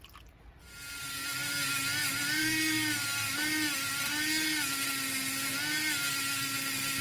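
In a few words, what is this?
rotary tool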